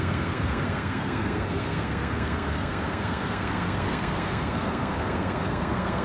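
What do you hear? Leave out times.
Road traffic on a rain-wet city street: a steady hiss of tyres and engines, with vehicles swelling louder as they pass.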